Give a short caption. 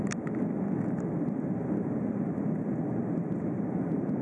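Cabin noise of an Airbus A330-300 climbing out after takeoff: its Rolls-Royce Trent 700 engines and the airflow make a steady, deep rush.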